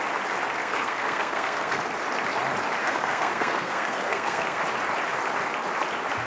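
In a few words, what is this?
applause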